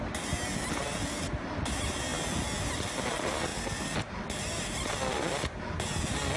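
Laser engraving machine's beam cutting into a small metal jewelry piece turning in a rotary chuck: a sparking, crackling hiss that comes in four passes with brief breaks between them.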